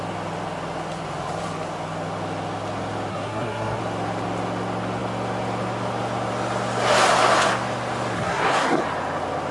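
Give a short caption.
Mercedes-AMG G63's V8 biturbo engine pulling steadily, its note slowly rising.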